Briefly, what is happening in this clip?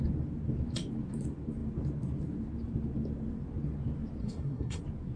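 Chewing and small mouth clicks while eating a steamed bun (siopao), with about half a dozen short sharp clicks scattered through. Under it runs a steady low rumble.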